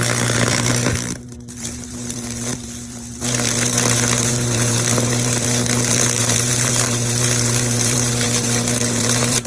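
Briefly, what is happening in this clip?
Microwave-oven-transformer Lichtenberg wood burner running, with a steady mains hum under the crackling sizzle of high-voltage current arcing and burning through wet wood at the nail electrodes.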